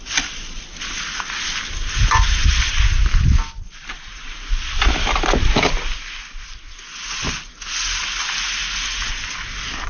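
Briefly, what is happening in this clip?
Scraping and gritty crunching of wet mortar and gravel as concrete blocks are laid with a trowel and shovel.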